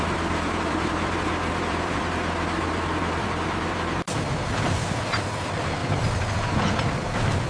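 Aircraft tow tractor running steadily with a low, even hum as it moves. A brief break comes about four seconds in, after which a rougher, louder rumble of the rolling vehicle follows, with a few faint clicks.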